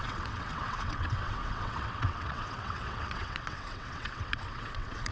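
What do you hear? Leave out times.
Rushing whitewater of a creek rapid at high flow (about 1,600 cfs) heard from a kayak, with splashing and paddle strokes in the water over a low rumble.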